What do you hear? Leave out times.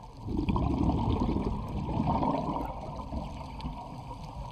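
Scuba diver breathing through a regulator underwater.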